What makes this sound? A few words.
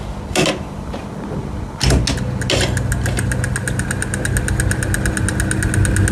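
cassette deck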